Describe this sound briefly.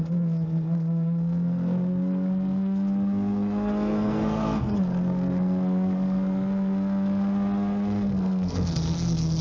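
Renault Clio 16V rally car's 16-valve four-cylinder engine at speed, heard from inside the cabin. Its pitch climbs steadily under full throttle and drops sharply several times as the driver lifts, brakes or changes gear.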